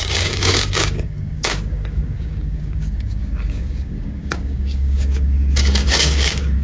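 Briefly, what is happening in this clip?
Plastic safety eyes being fitted into a crocheted amigurumi head.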